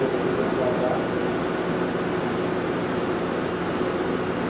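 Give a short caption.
Steady hum and rushing noise from the LASIK laser suite's equipment, with a faint constant high whine running throughout.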